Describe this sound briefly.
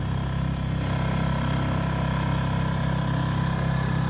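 Small dinghy outboard motor running at a steady speed, pushing an inflatable dinghy along. The motor is running again after having refused to work.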